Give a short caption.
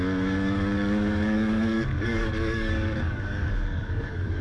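Dirt bike engine revving hard under race load, its pitch climbing in long sweeps and dropping back at each gear change or throttle-off.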